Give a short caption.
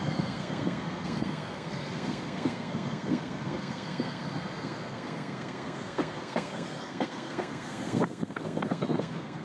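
Locomotive-hauled Mk3 passenger coaches running on the rails, heard from the coach side: a steady rumble of wheels on track.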